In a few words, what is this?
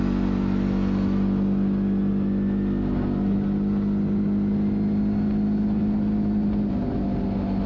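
ATV engine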